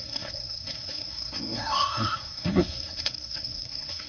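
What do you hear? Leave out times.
Chickens clucking now and then.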